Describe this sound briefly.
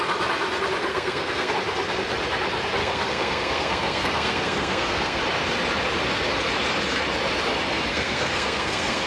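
South African Railways steam train coming closer.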